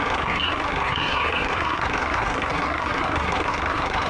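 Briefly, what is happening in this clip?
Tractor engine sound running steadily with a fast, even knocking beat, laid over a toy tractor driving.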